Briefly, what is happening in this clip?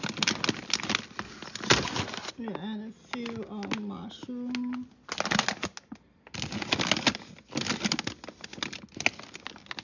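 Plastic food packets and bags crinkling and rustling in irregular bursts as they are handled and shifted about on a pantry shelf.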